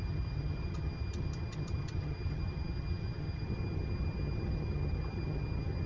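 Steady low rumble in an Airbus A330-900 flight deck during engine start, with a faint steady high whine and several light clicks between about one and two and a half seconds in.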